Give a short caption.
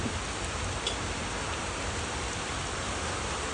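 Steady downpour of rain hissing evenly onto grass and a muddy, puddled path.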